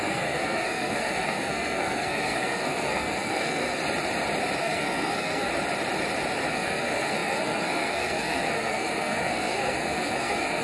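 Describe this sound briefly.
Propane torch flame burning with a steady hiss, heating the cap of a homemade oxalic acid vaporizer to drive off the acid as vapor.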